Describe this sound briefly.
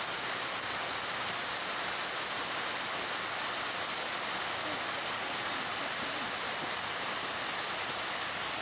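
Rushing water of a waterfall cascading over rock: a steady, unbroken hiss.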